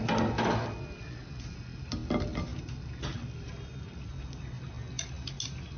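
Wooden chopsticks and a ceramic plate clinking as fried pieces are moved about on the plate: a few louder knocks at the start, then scattered light clicks.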